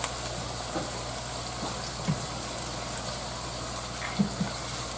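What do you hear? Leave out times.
Ground meat with chopped onion, celery and bell pepper frying in a skillet, a faint steady sizzle.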